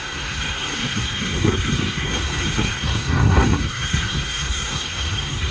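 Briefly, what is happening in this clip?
Canadian Pacific 89, a 2-6-0 steam locomotive, standing at rest with steam up: a steady hiss and thin high whine.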